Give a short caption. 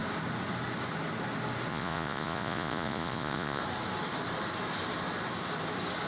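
Wire drawing machine running: a steady, even mechanical noise of its motor and turning drawing drum that does not change in pace.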